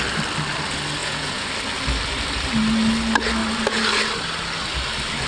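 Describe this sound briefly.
A chopped chili and garlic mixture sizzling in oil in a steel wok, with a metal spatula stirring and scraping against the pan in frequent sharp clicks.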